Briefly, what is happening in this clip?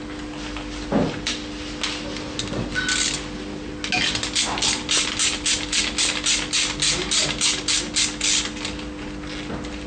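Ratchet wrench working on the cylinder head of an Iveco Daily 2.3-litre F1AE diesel engine, while the compression-test gauge is moved from one cylinder to the next. A few scattered metal clicks and knocks come first.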